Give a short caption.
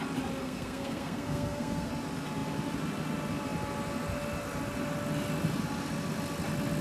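JCB 3DX backhoe loader's diesel engine running steadily under working load, with a tone that rises and falls in pitch as the boom and bucket move. A few short sharp knocks come as the bucket digs and dumps soil into a tractor trolley.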